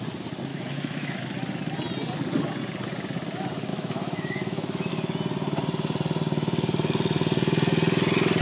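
A small engine running with a fast, even pulse, growing louder over the last few seconds.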